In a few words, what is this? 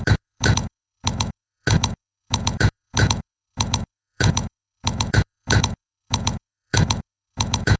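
clicks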